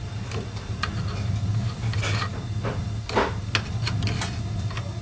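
Light clicks and scrapes of hands working a small white tube at a gas pipe fitting, loudest about two and three seconds in, over a steady low hum.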